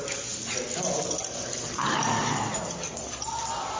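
Puppies at play, one giving a short bark about halfway through, with a falling pitch.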